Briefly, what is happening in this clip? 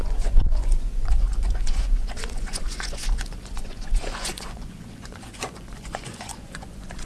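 Dog licking and chewing scraps of raw food off a plastic cutting board, with quick wet smacks and clicks of tongue and teeth on the board.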